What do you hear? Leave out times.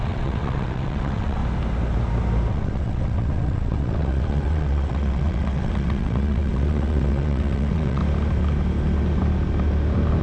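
Honda ADV160 scooter's single-cylinder engine running at a steady cruise under a constant rush of wind and road noise.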